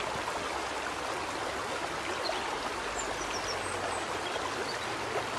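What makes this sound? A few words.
stream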